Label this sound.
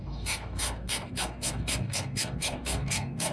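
ratchet spanner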